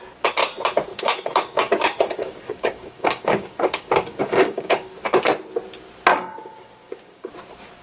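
Needle-nose pliers and small metal parts clicking and tapping as a tension washer is worked off the metal control rod of a Jeep CJ7 fresh-air intake housing: a rapid, irregular string of sharp clicks. About six and a half seconds in comes one louder metallic clink that rings briefly, followed by a few fainter ticks.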